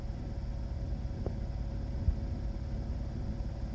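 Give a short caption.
Miele Novotronic W971 washing machine on a fast spin, about 1400 rpm, with a slightly unbalanced load: a steady motor and drum hum with a low rumble, and many irregular knocks as the drum shakes on its dampers.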